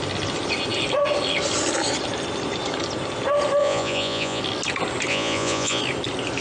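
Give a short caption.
Birds chirping intermittently over quiet outdoor background noise, with a short lower call that comes back a few times.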